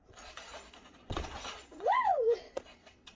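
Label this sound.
trampoline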